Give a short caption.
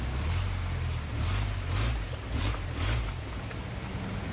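Long-tail boat engine running with a steady low rumble as the boat moves along a canal, with water rushing past the hull and wind on the microphone.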